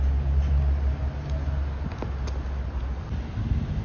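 Low, steady rumble of a motor vehicle engine running close by, easing off after about three seconds, with a couple of faint clicks in the middle.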